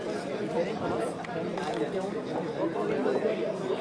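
A room full of people talking at once: steady overlapping chatter with no single voice standing out.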